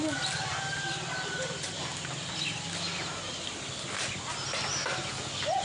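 Split bamboo and cane strips clicking sharply three times as a basket is woven by hand, about three and a half to four and a half seconds in, over faint bird calls.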